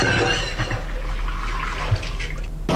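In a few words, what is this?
kitchen sink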